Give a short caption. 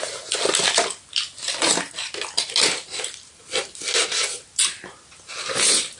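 Close-up eating sounds: chewing and crunching of crispy fried chicken, with irregular crackles as the chicken is pulled apart.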